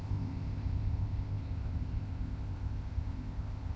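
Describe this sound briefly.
Diesel locomotive of a loaded coal train running steadily at low speed: a low rumble with a constant hum, slowly fading as it pulls away.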